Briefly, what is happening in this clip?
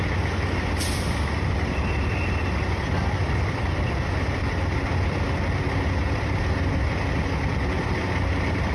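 Steady low rumble of heavy diesel engines running.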